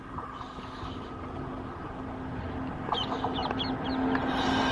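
WAM-4 electric locomotive and its passenger train approaching: a low rumble with a steady hum that grows louder toward the end. A few bird chirps come about three seconds in.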